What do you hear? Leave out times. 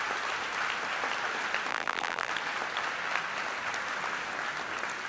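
A large audience applauding, many hands clapping steadily.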